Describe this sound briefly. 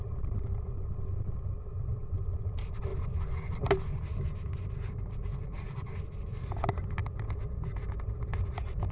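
Off-road 4x4 vehicle driving over rough ground, a loud steady low engine and drivetrain rumble.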